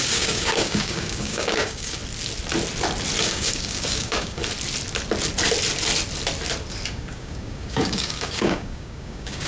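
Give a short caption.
Bubble wrap and cardboard box packaging being handled: irregular crinkling and rustling, with scattered sharp clicks and knocks.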